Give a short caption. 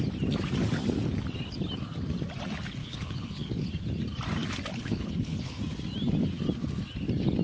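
Wind rumbling on the microphone throughout, with occasional brief splashes and swishes of water as someone wades through shallow water among the plants.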